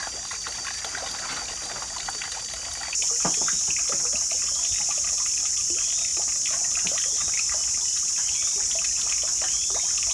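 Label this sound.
insects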